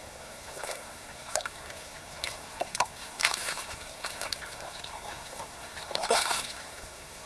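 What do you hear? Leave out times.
Shallow muddy water splashing and sloshing in irregular bursts as someone wades through it and gropes by hand for fish. A faint, steady high tone runs underneath.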